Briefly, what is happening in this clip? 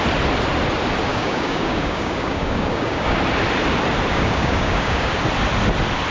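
Ocean surf breaking and washing over a rocky shoreline, a steady rush of water, with wind buffeting the microphone.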